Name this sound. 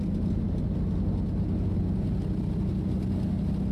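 boat engine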